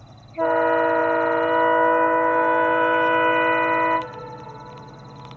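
EMD WDP-4B diesel locomotive's air horn sounding one long blast of several tones at once, lasting about three and a half seconds and starting just under half a second in.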